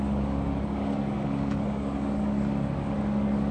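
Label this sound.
boat engine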